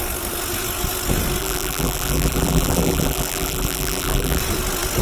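Bicycle riding along a paved trail: a steady low rumble of tyre and wind noise on a handheld phone microphone, with a faint hum through the middle.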